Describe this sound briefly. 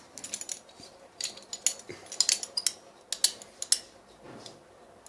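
Locking pliers being adjusted and clamped onto a screw: irregular sharp metal clicks and taps.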